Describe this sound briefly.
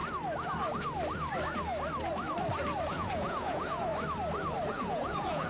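Emergency-vehicle siren in a fast yelp.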